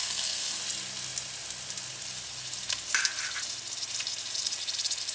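Saltfish fritter batter dropped into very hot oil, sizzling loudly from the moment it goes in, with crackling and spitting throughout. A short clink about three seconds in.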